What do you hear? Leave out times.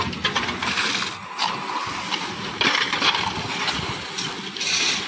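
A concrete mixer machine's engine running steadily, under a jumble of scraping and knocks as wet concrete is shovelled into iron pans and tipped onto the slab.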